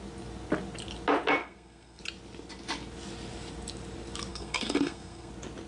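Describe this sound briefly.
Close-up crunching and chewing of crisp snacks.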